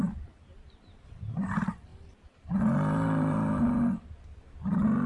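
Muskox bellowing: a series of deep roars with short pauses between them, the longest about a second and a half.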